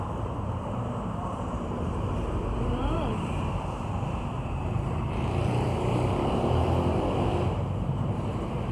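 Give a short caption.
Steady low background rumble of road traffic, with faint voices in the background.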